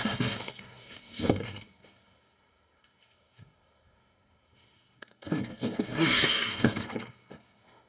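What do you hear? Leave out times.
Cardboard boxes being handled.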